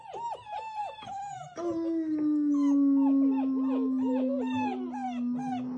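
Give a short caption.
A litter of black German shepherd puppies howling together, starting with a quick run of short falling yelps.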